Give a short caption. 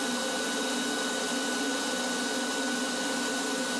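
Shop vacuum running steadily, a constant high whine over its motor hum, as its long hose is held to the ceiling beams and pipes to suck up dust.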